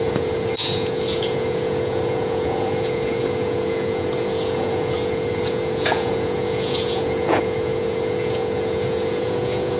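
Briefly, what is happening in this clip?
Knife cutting through a soft cake on a steel plate.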